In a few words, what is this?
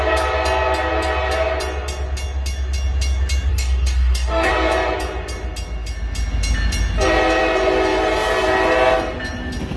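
train horn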